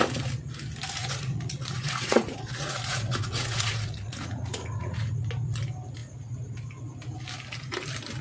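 Rustling and crinkling as copper coil wires and ferrite ring cores are handled and bent, with two sharp clicks, the first just after the start and the louder one about two seconds in, over a steady low hum.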